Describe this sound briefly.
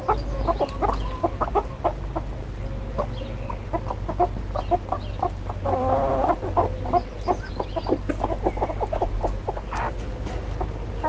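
Backyard chickens clucking as they forage.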